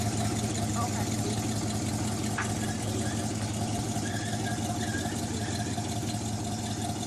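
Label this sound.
car engine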